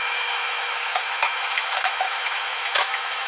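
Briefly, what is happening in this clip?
Hydraulic oil pouring steadily from a plastic quart bottle into the filler neck of a Scag Tiger Cub mower's hydraulic reservoir, refilling it after an oil and filter change.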